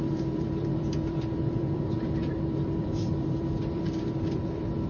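Steady cabin drone inside an Airbus A320, engine and air-system noise with a constant low hum and a fainter higher tone running through it. A few faint light ticks now and then.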